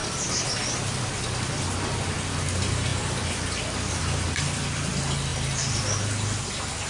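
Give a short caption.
Firewood fire crackling.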